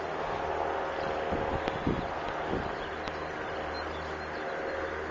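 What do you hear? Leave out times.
Steady distant drone of a light propeller aircraft's engine, the tow plane pulling a glider off the runway.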